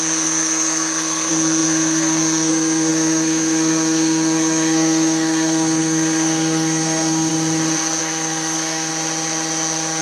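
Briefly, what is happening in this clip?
CNC 2418 desktop router's spindle motor running with a steady whine as its bit engraves birch plywood.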